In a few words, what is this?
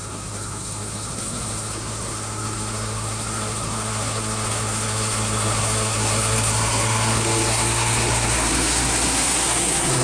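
tractor engine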